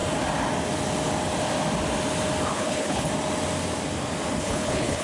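Pressure washer spraying a jet of water onto a car's alloy wheel and tyre to rinse off wheel cleaner: a loud, steady hiss with a constant whine under it.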